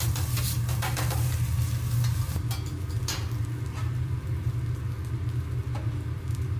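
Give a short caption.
Fried rice sizzling on a teppanyaki steel griddle while metal spatulas scrape across the plate and clack against it now and then. A steady low hum runs underneath.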